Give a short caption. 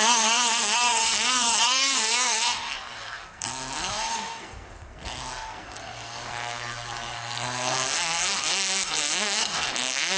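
27cc two-stroke gas engine of a large-scale FG RC truck revving up and down again and again under throttle, a high buzzing whine.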